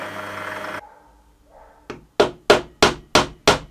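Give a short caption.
Metal lathe turning a 1045 steel eccentric shaft.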